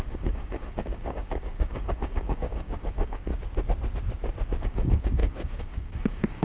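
Footsteps crunching through snow: a quick, even run of small crunches, then four louder sharp clicks near the end.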